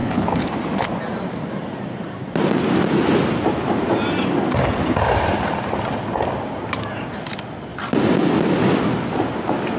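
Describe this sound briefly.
Aerial firework shells bursting overhead.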